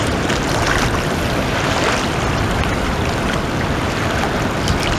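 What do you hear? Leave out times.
Small river waves lapping and splashing against a sandy, pebbly shore over a steady rush of water, with a few louder splashes.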